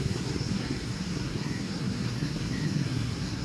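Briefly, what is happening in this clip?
A steady low rumble.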